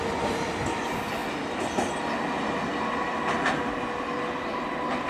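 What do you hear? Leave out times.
Electric multiple-unit (EMU) local train pulling away and running off down the line, with a steady whine and the wheels clicking a few times over rail joints, the sound fading as it goes.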